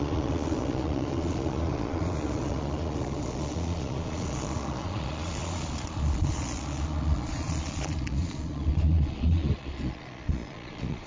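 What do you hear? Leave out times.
Steady hum of an engine idling.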